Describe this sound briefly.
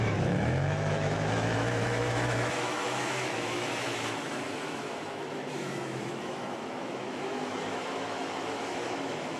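Racing lawnmower engines running on a dirt track.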